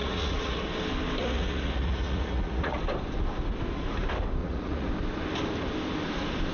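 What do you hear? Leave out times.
Doosan DX225LC excavator's diesel engine running under load with hydraulic whine as it digs and swings, its pitch rising and falling with the work. Sharp clanks from the bucket and boom come several times.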